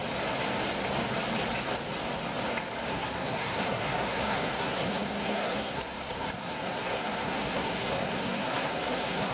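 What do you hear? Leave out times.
Steady rain falling on a campervan's roof and windows, heard from inside the van as an even, unbroken patter.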